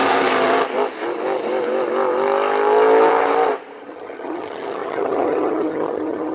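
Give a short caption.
Drag race car engine revving and accelerating hard, its pitch rising and falling.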